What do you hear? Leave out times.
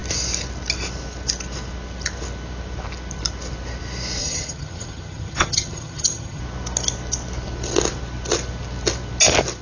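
Close-up eating sounds: irregular chewing and crunching of mouthfuls of food, mixed with a metal spoon clinking and scraping on a ceramic plate. One sharp click stands out late on.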